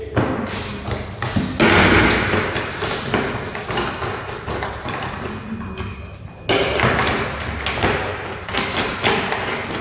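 Knocks and taps from handling a table tennis rubber press and bat on the table: a sharp knock about one and a half seconds in, another about six and a half seconds in, and lighter taps near the end, each with a short room echo.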